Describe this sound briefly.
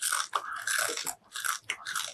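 Close-miked eating: crunching and chewing of crispy fried fish, rice and shredded mango salad, with many sharp wet mouth clicks.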